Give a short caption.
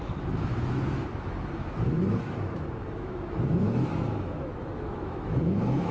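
2008 Ford F-350's 6.4L Powerstroke V8 diesel with its DPF deleted, running steadily.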